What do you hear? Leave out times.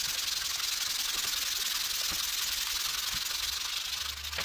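Sandpaper rubbing on the housing of an old Solingen pocket knife.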